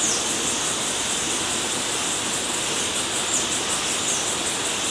calm and monotone ambience at the border of the forest, São Sebastião da Grama - SP, Brasil - calm and monotone ambience at the border of the forest with intensification of insects in the ending
Arquivo sonoro de um vídeo que fiz enquanto gravava um macaco sauá no alto de uma embaúba.